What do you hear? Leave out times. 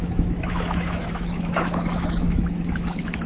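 Water splashing and sloshing as people wade through knee-deep floodwater and handle a cast net, in irregular bursts over a steady low hum.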